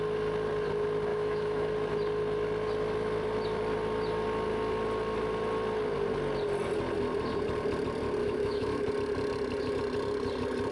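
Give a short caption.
Keeway Hurricane 50 scooter's two-stroke engine idling fast and steady while its carburettor is adjusted.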